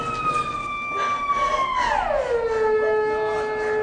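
A long, high-pitched wail that sinks slowly, slides steeply down about two seconds in, then holds a much lower tone.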